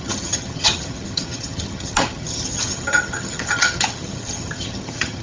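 Scattered light clicks and taps of a plastic fixing block being pressed onto a lawnmower's lower handle tube and the handle being moved about, with one sharper knock about one and a half seconds in.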